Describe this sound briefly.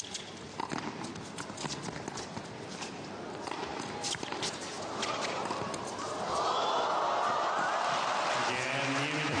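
Tennis rally in an indoor arena.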